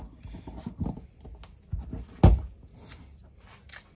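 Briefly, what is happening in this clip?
Scattered light clicks and taps of things being handled on a workbench.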